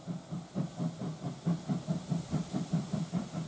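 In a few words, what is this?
steam locomotive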